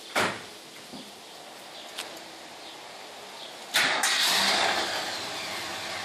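Classic Ford Mustang engine starting through a homemade performance exhaust: a sharp bang about half a second in, then about four seconds in the engine fires with a loud burst and keeps running, settling down.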